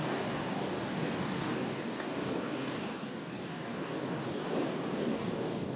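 Ocean surf washing onto a sandy beach: a steady rushing noise, with some wind on the microphone.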